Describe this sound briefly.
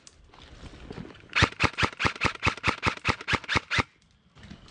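Airsoft rifle fire.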